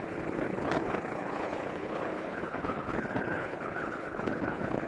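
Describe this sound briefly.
Go-kart engine running hard, heard close up from an onboard camera on the kart, with a dense crackly exhaust note.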